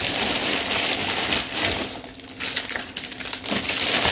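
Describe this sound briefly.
Plastic wrapping of a rolled diamond painting kit being crinkled and pulled open by hand: continuous crackling.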